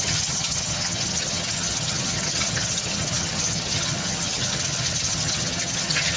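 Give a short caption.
Beef hamburger patties, broken up into crumbles, sizzling steadily in a frying pan, on a heat the cook suspects is too high. A low steady hum runs underneath.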